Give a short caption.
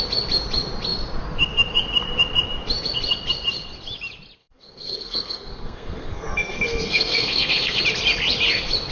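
Looped recording of birdsong.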